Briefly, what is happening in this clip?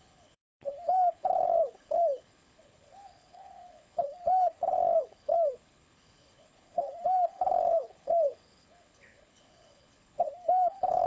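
A dove cooing close by.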